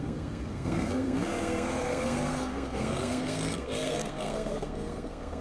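Car engine revving hard during a burnout, its pitch rising and falling several times, over the noise of spinning tyres.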